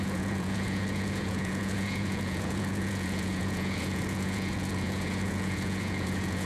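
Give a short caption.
Vehicle cabin at steady driving speed: a constant low engine drone over an even rush of tyre and road noise from the wet pavement.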